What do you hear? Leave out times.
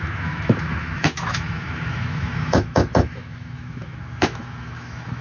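Sharp cracks of a ceiling panel being fastened to the frame, about eight in all.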